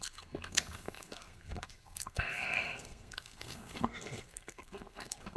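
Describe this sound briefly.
Close-miked open-mouth chewing and lip smacking as baked chicken is bitten and gnawed off the bone, full of irregular wet clicks and smacks.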